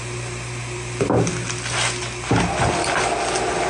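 Two hard knocks about a second apart, the first the louder, as a Jonsered CS2255 chainsaw is handled and turned over on a workbench, with light plastic rattling after the second; a steady low electrical hum underneath.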